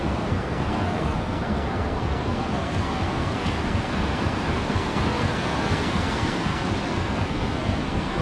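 Small waves washing up and breaking on a sandy shore in a steady wash, with wind buffeting the microphone.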